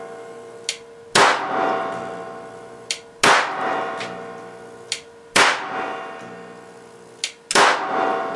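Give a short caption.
A 6400 V, 70 µF capacitor bank discharging through a probe into a CRT monitor circuit board.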